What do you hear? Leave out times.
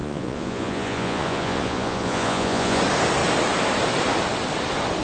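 Sea surf breaking and washing up a sandy, rocky beach in a continuous rushing wash.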